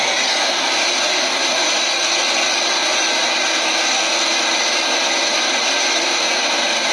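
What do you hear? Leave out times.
An old heavy truck's engine held at high revs in a steady whir while the truck is stuck in river gravel and its wheels spin hard enough to raise tire smoke.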